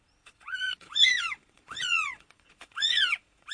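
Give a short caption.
Newborn kittens, five or six days old, mewing.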